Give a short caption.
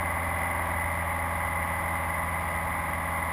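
Light aircraft's piston engine and propeller running steadily, heard inside the cabin.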